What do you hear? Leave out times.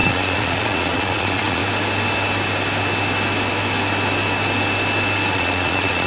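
Canister vacuum cleaner running and drawing air through a homemade cyclone separator.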